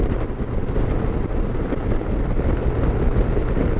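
Steady wind rush over the microphone of a 2021 Yamaha FJR1300 motorcycle cruising at highway speed, with the bike's inline-four engine and road noise underneath.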